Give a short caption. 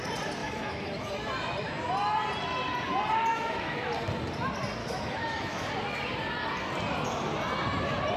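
A basketball bouncing on the hardwood gym floor during play, under the voices of spectators shouting and talking in a large gym hall.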